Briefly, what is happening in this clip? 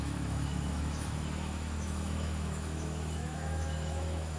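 Outdoor background: a steady low hum like a distant engine.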